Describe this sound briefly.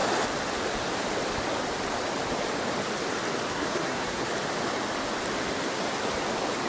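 Mountain stream rapids running over boulders.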